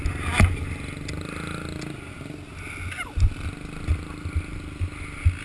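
Motocross bike's engine running at low revs as the bike moves slowly over dirt. There is a sharp knock about half a second in, and short thumps from bumps jolting the camera's microphone.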